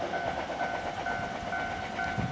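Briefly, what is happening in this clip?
A JR West 221 series electric train clattering past over the rail joints. A level-crossing warning bell follows with a rapid, even ringing.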